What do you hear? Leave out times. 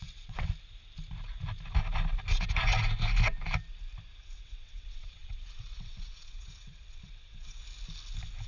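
Footsteps crunching and scuffing through dry leaf litter in irregular bursts, over a steady low rumble of wind and handling noise on the camera's microphone.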